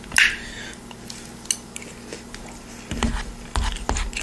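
Close-miked eating sounds: a sharp mouth click as a forkful of biryani is taken, then scattered soft clicks of chewing, and from about three seconds in a fork clinking and scraping in a bowl of biryani with low thumps.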